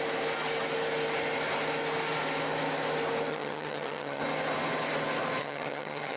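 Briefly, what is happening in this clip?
HEMSAW DC8080 industrial bandsaw running, its blade cutting through the steel body of a pickup truck.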